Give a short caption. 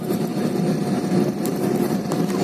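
Steady cabin noise of an IndiGo Airbus A320-family airliner moving on the ground with its jet engines at low power: an even hum with a steady engine tone and a faint high whine.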